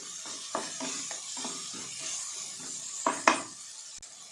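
Wooden spatula stirring onions, tomato and green chillies frying in oil in an aluminium pressure cooker: quick scraping strokes over a steady sizzle. About three seconds in come two sharp knocks of the spatula on the pot, then the stirring stops and only the sizzle goes on.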